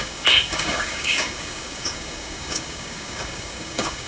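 A plastic dish soap bottle and a glass soap dispenser being handled: one sharp click about half a second in, then only faint soft sounds as the soap is poured.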